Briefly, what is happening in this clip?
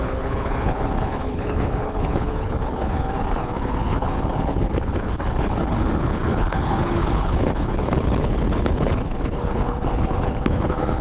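Yamaha sport motorcycle's engine running at road speed, its pitch climbing slowly and dropping back several times, with steady wind rush on the microphone.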